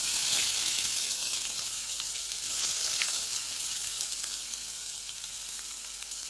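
Sliced onions sizzling in hot oil with fennel seeds in a stainless steel pan, just after they go in. A loud, dense sizzle that is strongest at the start and slowly dies down.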